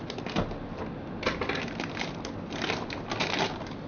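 Thin plastic shipping bag crinkling and tearing as it is cut and ripped open, a rapid run of crackles that is densest in the second half.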